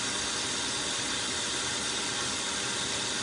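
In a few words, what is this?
hiss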